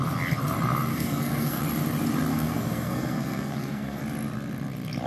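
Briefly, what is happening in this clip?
Several pit bike engines running together in a steady drone, slowly getting quieter.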